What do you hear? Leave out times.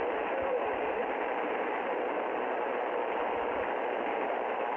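Shortwave static hiss from an Icom IC-R30 receiver in USB mode on 6.955 MHz.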